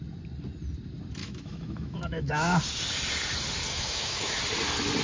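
Marinated chicken pieces dropped into hot oil in an iron wok, bursting into a loud, steady sizzle about two seconds in.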